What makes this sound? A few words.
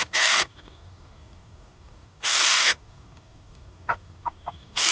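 drill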